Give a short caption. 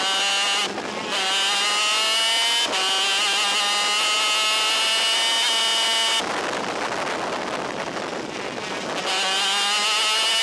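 250cc DEA two-stroke superkart engine at full throttle, its note climbing in pitch through the gears and dropping at each upshift.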